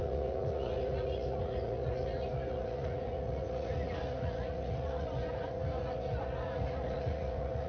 ArtCenter South Florida Studios, South Beach, Miami Beach, FL, USA - The Sunken Hum Broadcast 3 - Listening Gallery at ArtCenter South Florida Studios
As I walked towards the corner of Lincoln Ave and some little alley, I noticed a constant slightly pulsing drone covering the street. It turned out to be "The Listening Gallery" at the ArtCenter South Florida Studios. People just constantly stream by the sounds. The piece playing is "RADIANCE 2 by Armando Rodriguez."
Recorded on a Zoom H4 with a hot pink windsock as my friend stood a few feet away looking very embarrased and trying to pretend she wasn't with me.
Florida, United States of America, 2 January